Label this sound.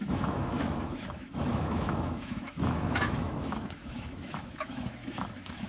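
blowing on fire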